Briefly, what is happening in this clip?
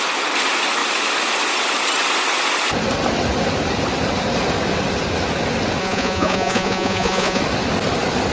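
Shallow mountain river rushing over rocks in a steady hiss of water.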